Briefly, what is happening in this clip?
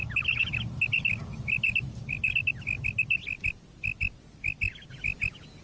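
Female common quail (batair) calling.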